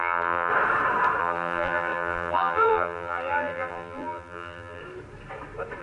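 Theatre audience laughing, loud at first and dying away over the first few seconds. About three seconds in, a voice gives a few short sounds that rise and fall in pitch, without words, and the rest is quieter. It comes through an old, narrow-band recording.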